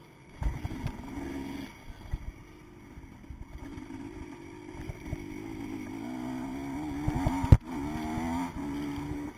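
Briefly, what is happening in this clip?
Vintage motocross bike's engine heard up close from on the bike, revving up and easing off again and again as it is ridden hard, with wind buffeting and several sharp knocks.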